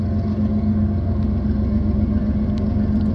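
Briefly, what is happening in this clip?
Diesel locomotives of a BNSF intermodal freight train running with a steady low rumble and engine hum that slowly gets louder as the train comes closer.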